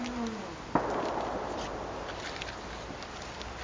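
A single sharp bang about a second in, its noise dying away over about a second, with faint scattered crackling throughout as a sheet of paper burns.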